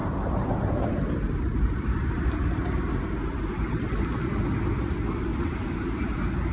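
A steady low rumble, growing duller after about a second and a half.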